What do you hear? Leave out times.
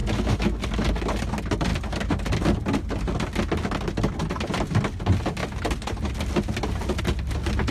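Hail and rain hitting the truck cab's windshield and roof in a loud, continuous, rapid clatter. A steady low rumble from the moving truck runs underneath.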